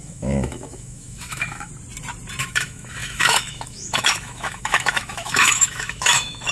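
Metal carburettor body and parts clinking and scraping against a stainless steel bowl as they are handled in thinner: a run of sharp, irregular clinks, getting louder and more frequent in the second half.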